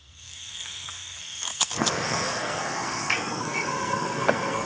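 Handheld gas torch being lit and run: gas starts to hiss, two sharp clicks come just under two seconds in, then the burner's flame runs with a steady rush. A steady tone joins in about three and a half seconds in, as the flame is aimed into the steel pipe, with a few light clinks of metal.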